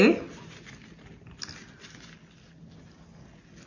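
A voice trails off at the start, then faint, soft handling sounds with a few light ticks: gloved hands pulling sticky jackfruit bulbs from the fruit.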